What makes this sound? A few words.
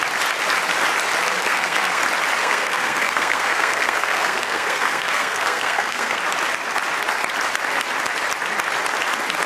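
applause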